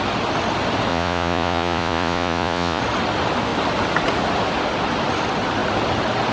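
Steady, even outdoor rushing noise with no pitch or rhythm. One brief click comes about four seconds in.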